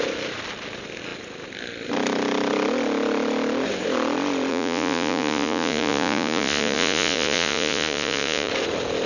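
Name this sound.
motorcycle engine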